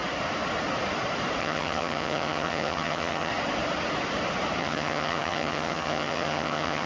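Waterfall pouring, a steady, even rush of falling water.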